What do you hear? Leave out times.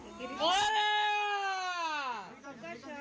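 Brief voices.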